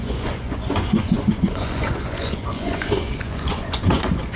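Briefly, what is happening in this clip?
Close-up crunching and chewing of crisp, thin ghost-pepper chips, many short crackly bites scattered through.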